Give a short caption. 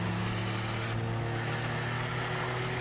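Car engine under hard acceleration on a highway pull. Its pitch climbs slowly.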